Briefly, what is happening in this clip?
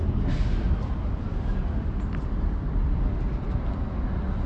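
Steady low rumble of city traffic.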